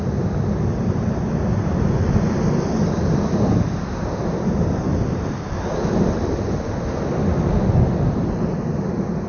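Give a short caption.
Whitewater rapids rushing around an inflatable raft: a steady, even noise of churning river water.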